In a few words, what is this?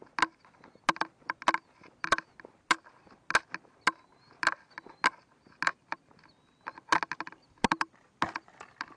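walking clicks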